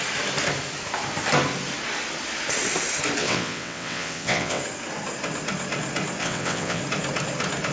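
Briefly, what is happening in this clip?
Hightex GLK700-6040 industrial automatic pattern sewing machine stitching at high speed: a fast, even run of needle strokes.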